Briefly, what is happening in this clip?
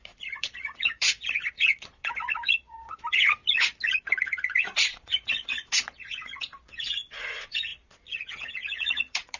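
Budgerigar warbling: a fast, rambling chatter of chirps, warbled notes and sharp clicks.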